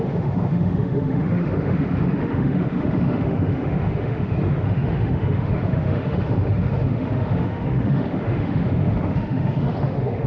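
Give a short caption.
Automatic car wash machinery working over the car, heard from inside the cabin: a steady loud mix of spinning brushes and water against the body.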